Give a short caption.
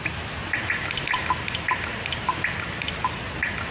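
Steady rain falling.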